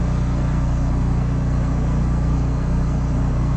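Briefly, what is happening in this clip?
Angle grinder grinding steel on a disc-harrow gang in several bursts.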